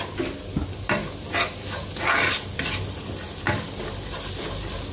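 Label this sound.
frying onions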